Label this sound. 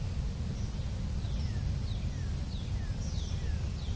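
bird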